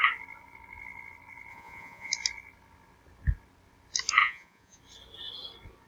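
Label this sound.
computer mouse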